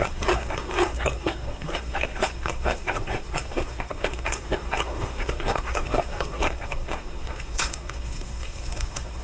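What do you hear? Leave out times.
A person chewing and crunching on pizza close to the microphone: a steady run of small, crisp irregular crackles.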